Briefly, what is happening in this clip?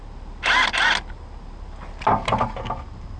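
Ingersoll Rand W5152 20 V brushless cordless compact impact wrench hammering on rusty fasteners in separate runs.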